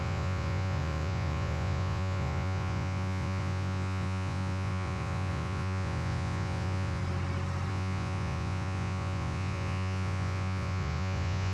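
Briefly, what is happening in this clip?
Farm tractor's diesel engine running at a steady speed, heard close up from the driver's seat; the note holds even with no change in revs.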